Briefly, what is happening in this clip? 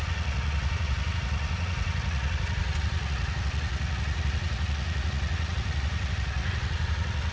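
A vehicle engine idling steadily.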